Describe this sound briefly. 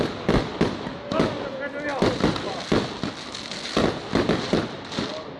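Fireworks display: aerial shells bursting overhead in a rapid, unbroken barrage of bangs.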